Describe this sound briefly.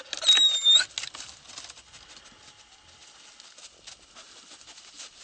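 A laika dog panting as it searches.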